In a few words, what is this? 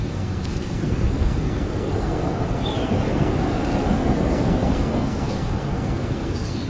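outdoor ambience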